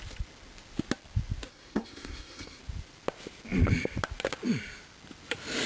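Plastic bottle target and arrow being handled by hand: a string of sharp clicks and knocks, thickest about four seconds in, with a brief rustle near the end.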